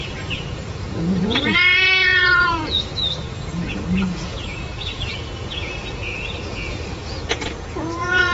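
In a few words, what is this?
cat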